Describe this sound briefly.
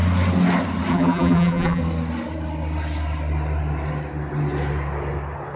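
Propeller engines of a low-flying amphibious water-bomber (scooper) plane passing overhead.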